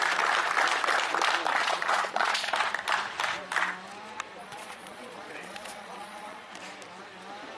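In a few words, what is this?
applause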